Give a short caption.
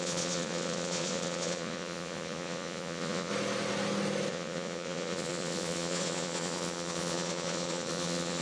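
Engine of a small crane truck running steadily at a constant speed, an even hum with no change in pitch.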